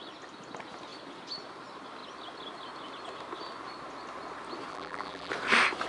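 Pony eating duckweed at the pond surface, with faint mouthing and cropping clicks over faint birdsong. A short, loud rush of noise comes about five and a half seconds in.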